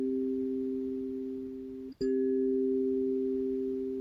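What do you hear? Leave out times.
Hokema kalimba: two notes plucked together and left to ring, fading slowly.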